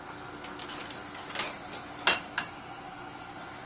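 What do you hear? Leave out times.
Automatic cookie-baking machine running with a steady mechanical hum.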